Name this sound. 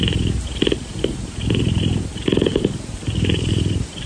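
cat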